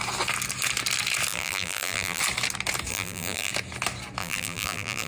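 Wrapper of a 2022 Panini Diamond Kings baseball card pack crinkling and tearing as it is pulled open by hand. The crackling is densest and loudest about one and a half seconds in, then thins to scattered crinkles.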